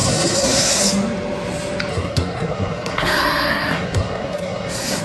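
A woman's sharp, hissing breaths through her mouth and teeth as she winces at a very sour taste: one lasting about a second at the start, another about two and a half seconds in, and a short one near the end, with a few faint clicks.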